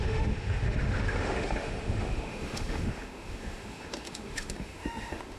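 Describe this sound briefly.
Wind buffeting the microphone and tyres rolling over dirt as a mountain bike descends a trail.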